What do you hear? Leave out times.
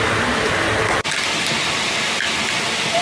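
A metal fork clinking against a stainless steel bowl while mashing banana, a few sharp, irregular clicks.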